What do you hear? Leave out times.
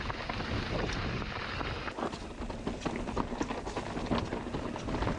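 Mountain bike rolling fast over a rocky trail: tyre roar, rattling of chain and frame over stones, and wind on the helmet-mounted microphone.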